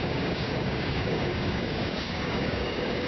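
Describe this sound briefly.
Grain train hopper wagons rolling past: a steady, loud rumble of steel wheels on the rails with clickety-clack over the joints and faint wheel squeal on the curve.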